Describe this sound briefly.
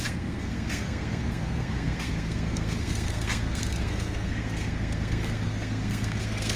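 Night-time city street ambience: a steady low engine-like hum with scattered sharp ticks at uneven intervals.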